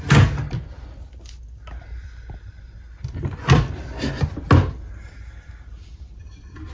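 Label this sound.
bin flap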